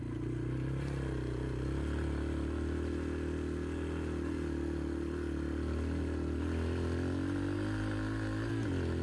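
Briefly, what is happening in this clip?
Dirt bike engine running continuously under way, mostly at a steady speed, with the revs dropping and picking back up a few times as the throttle is eased and opened.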